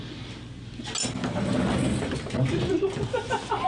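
Forks clinking on plates while people eat, then laughter and giggling in the second half, after about a second of quiet room tone.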